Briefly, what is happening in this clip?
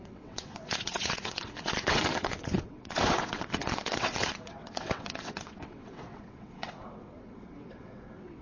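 Trading cards being handled with scattered light clicks and slides.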